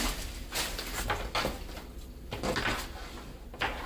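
Handling noise from a fabric camera backpack being moved and stood upright on a wooden workbench: rustling, with several short knocks and clicks, the sharpest near the end.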